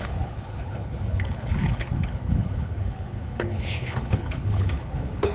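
Busy outdoor food-stall ambience: a steady low rumble with faint voices in the background, and a couple of sharp clinks of a utensil against a stainless-steel mixing bowl about four and five seconds in as the salad is scraped out of it.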